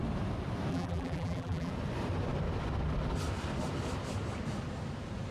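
Surf and wind rumbling on the microphone. A little past halfway comes a run of short hisses, about five a second and fading out: air forced out of a rock crevice as waves build pressure below, a bicycle pump kind of hiss.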